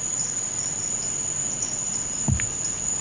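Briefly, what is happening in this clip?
Steady high-pitched insect chorus.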